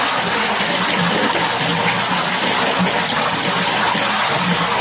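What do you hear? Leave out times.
Steady splashing of water pouring from a spout into a swimming pool, with small splashes and lapping on the pool water.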